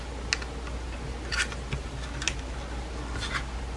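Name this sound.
phone holder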